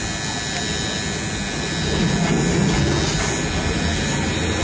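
Cordless T-blade beard trimmer running with a steady electric buzz as its blade is held against forearm hair.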